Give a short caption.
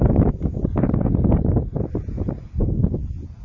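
Wind buffeting the microphone.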